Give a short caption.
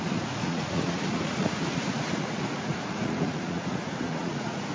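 Shallow surf washing in over sand at the water's edge: a steady rush and hiss of foaming seawater that swells slightly as a wave's white water churns through.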